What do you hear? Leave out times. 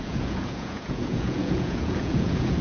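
Thunder rumbling over steady rain.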